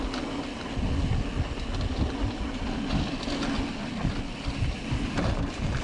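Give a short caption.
Bicycle riding fast over a rough dirt trail: steady rolling rumble from the tyres with frequent irregular knocks and rattles from the bike.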